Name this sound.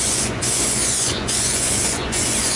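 spray paint can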